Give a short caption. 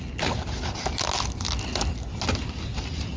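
Crisp outer leaves of a freshly cut cabbage crackling and snapping as the head is handled, in a handful of short sharp crackles.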